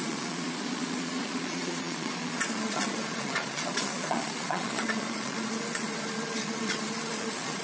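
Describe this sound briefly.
Diesel engine of a tracked hydraulic excavator running steadily under load, with scattered metal clanks and knocks as it hooks and drags a stripped excavator undercarriage on its steel tracks.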